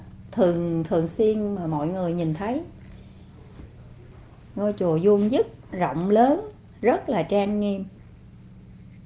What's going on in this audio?
Speech > Solo speech
Ước Mơ Tứ Tư Kỳ Duyên 2024.12.17 04:50
Kỳ Duyên tell about her dream bẻoe she wake. Record use Zoom H4n Pro 2024.12.17 04:50
dream, female, viet, voice, woman